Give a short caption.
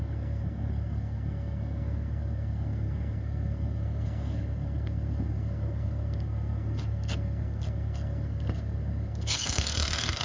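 A small car engine idling steadily, left running to warm up in the cold.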